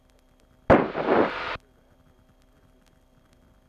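Cockpit headset audio: a short loud burst of static-like noise opens with a sharp click about a second in and cuts off abruptly under a second later. Around it, a faint steady hum from the aircraft's engine.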